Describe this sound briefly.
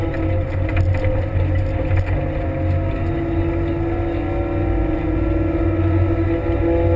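Kramer 380 compact wheel loader's diesel engine running steadily under load while its front plow pushes snow, with a steady whine over the low engine rumble.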